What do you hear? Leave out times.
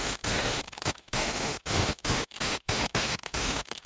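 Cordless jigsaw cutting plywood.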